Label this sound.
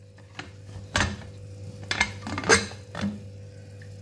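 pressure cooker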